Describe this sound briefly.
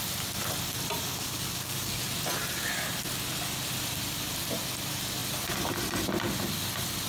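Sausages sizzling in oil in a frying pan.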